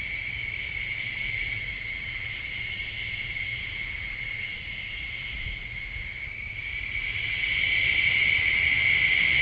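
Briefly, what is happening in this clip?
Night chorus of insects trilling.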